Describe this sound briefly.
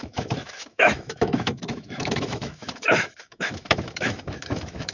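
Repeated, irregular thunks and clanks from a wrench on a long steel cheater bar being heaved on against the metal wheel mount of a bandsaw. A seized part is being forced loose and is not yet giving way.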